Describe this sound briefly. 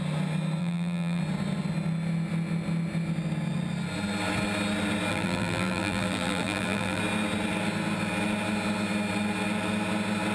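F450 quadcopter's electric motors and propellers whirring steadily, heard from its onboard camera.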